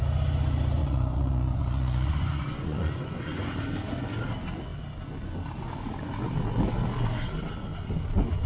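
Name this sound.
motorcycle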